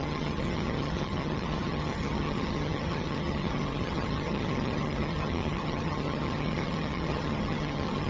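Steady low hum with a faint hiss. Right at the very end a cat starts to meow.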